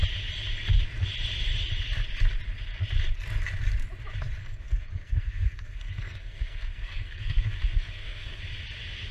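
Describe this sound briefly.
Skis sliding over packed snow with a steady hiss that fades as the skier slows to a stop, over a low rumble of wind on the microphone.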